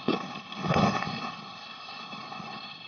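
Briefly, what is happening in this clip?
Golf iron striking a ball off the toe.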